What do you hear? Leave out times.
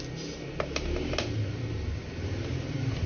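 Small screws being undone from the plastic base of a Dell Inspiron N5050 laptop with a hand screwdriver. Scattered sharp clicks and taps come from the screwdriver tip and the loosened screws.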